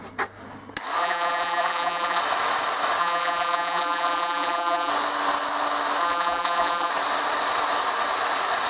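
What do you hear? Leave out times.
Electric drill with a sanding disc power-sanding scratches out of a dyed wooden bowl.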